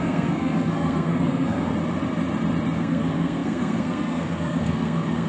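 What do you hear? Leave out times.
Compact rice combine harvester's engine running steadily under load.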